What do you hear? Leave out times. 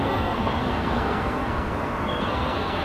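Railway station platform ambience: a steady low rumble of electric trains, a JR 115 series pulling out and a JR 213 series standing at the platform.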